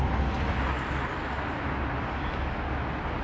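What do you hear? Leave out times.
Road traffic noise.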